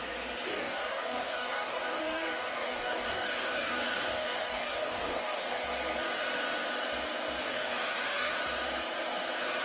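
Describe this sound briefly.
Handheld hair dryer running steadily: a loud, even rush of air over a constant high motor whine.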